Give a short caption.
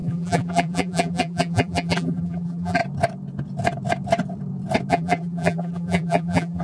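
Chef's knife slicing carrots into rounds on a bamboo cutting board.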